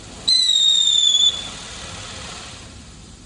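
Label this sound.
catherine wheel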